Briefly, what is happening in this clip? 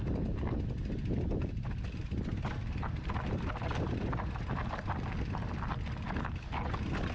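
Specialized Levo SL mountain bike descending rough, rocky singletrack: tyres crunching and clattering over loose rock, with many quick knocks and rattles from the bike.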